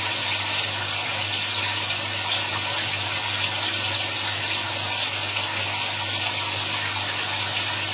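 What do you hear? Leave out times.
Steady, even rushing hiss like running water, with a low steady hum underneath, unchanging throughout.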